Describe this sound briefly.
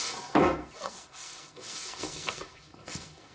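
A cardboard box being handled and opened: scratchy rubbing and sliding of cardboard.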